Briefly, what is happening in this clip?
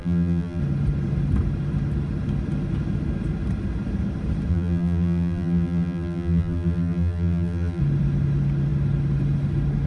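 Cabin noise of a Boeing 737-800 taxiing after landing: its CFM56-7B engines idling with a steady low hum over the rumble of the wheels on the ground.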